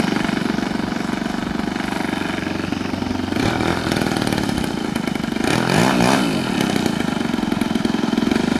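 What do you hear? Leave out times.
Engine of a 30%-scale Extra radio-controlled aerobatic plane running at low throttle as it lands and taxis. It grows louder as the plane comes closer.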